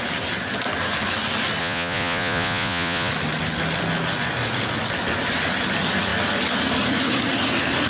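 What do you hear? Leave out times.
G-scale model train running along the track: a steady running noise with a low hum that shifts in pitch, and scattered light clicks.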